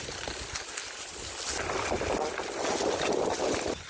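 Mountain bike riding over a dry, leaf-covered dirt trail: tyre noise and crackle with scattered small knocks, growing louder about halfway through, and wind rumbling on the microphone.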